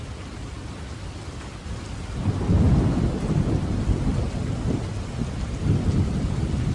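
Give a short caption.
Steady heavy rain.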